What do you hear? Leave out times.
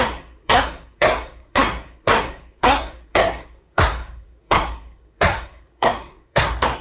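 Flamenco shoes striking a wooden floor in a footwork exercise that speeds up.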